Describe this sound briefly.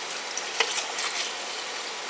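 Kitchen tap water spattering onto a metal pot lid held under the stream in a stainless steel sink, rinsing off bits of egg shell. Three sharp metal clinks come through the spatter.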